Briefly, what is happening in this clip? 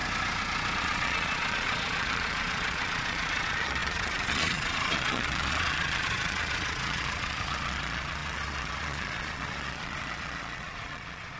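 Massey Ferguson 385 tractor's four-cylinder diesel engine running steadily.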